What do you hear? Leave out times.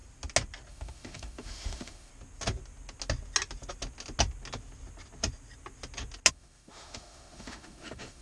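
Irregular small clicks, taps and knocks of hands working at a pickup truck's plastic dashboard around the stereo, some sharp single clicks standing out.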